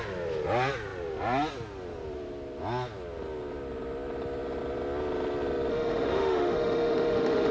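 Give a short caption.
Big-bore two-stroke gasoline engine of an HPI Baja 5SC 1/5-scale RC truck with a silenced side-pipe exhaust, being driven: short throttle blips.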